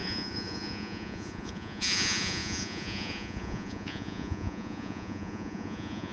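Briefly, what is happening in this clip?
Fujikyu 1000 series electric train (former Keio 5000 series) rolling slowly into the platform and coming to a stop, its wheels rumbling on the rails with a few brief high squeals.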